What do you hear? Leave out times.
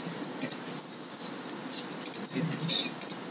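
Typing on a computer keyboard and clicking a mouse: scattered, irregular sharp taps and clicks.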